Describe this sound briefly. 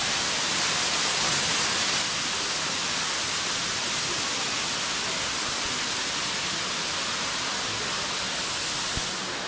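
A waterfall's many streams pouring down a rock face, heard as a loud, steady rush of water.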